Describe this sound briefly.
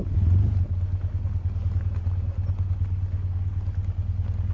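2005 BMW R1200GS boxer-twin engine running as the bike rolls slowly over gravel.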